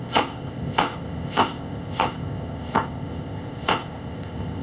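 Chef's knife chopping a zucchini on a plastic cutting board: six sharp knife strikes against the board, about one every 0.6 s, spacing out a little toward the end.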